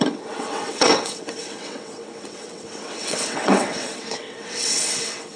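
A stiff white cardboard box is handled and its lid opened on a stone countertop. A few knocks, the sharpest about a second in and another near the end, then a soft rubbing of cardboard.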